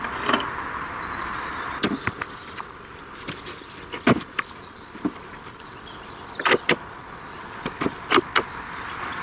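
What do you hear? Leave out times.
Scattered sharp knocks and clunks of timber and metal fittings as a log is handled on an aluminium chainsaw-mill bed.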